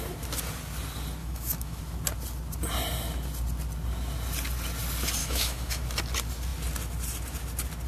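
Baseball cards being handled and flipped through: light scattered rustles and clicks, with a longer rustle about two and a half seconds in, over a steady low hum.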